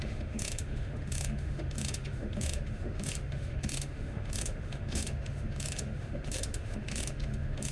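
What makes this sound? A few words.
ratchet wrench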